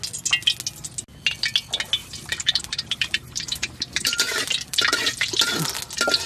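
Liquid dripping and spattering, with many sharp crackles that grow denser and louder toward the end.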